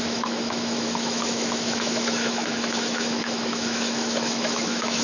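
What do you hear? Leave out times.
Garden hose spray hissing steadily while a Labrador chomps at the jet.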